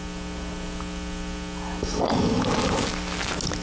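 Steady electrical mains hum on the recording. Around two seconds in comes a short stretch of soft mouth and breath noise with a couple of sharp clicks, as she brings her hand up to her mouth.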